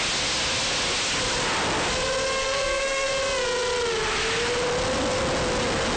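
ImmersionRC Vortex 250 Pro racing quadcopter's motors and propellers whining, heard from on board the quad. The pitch wavers with the throttle and dips briefly about three and a half seconds in, over a rush of wind noise.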